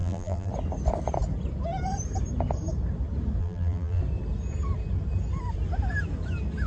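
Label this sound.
puppy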